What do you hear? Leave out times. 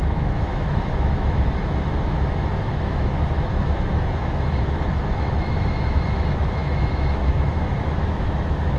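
Airbus A320 flight deck noise during the descent: a steady rush of airflow and air conditioning, heaviest in the low end, with a faint steady high tone.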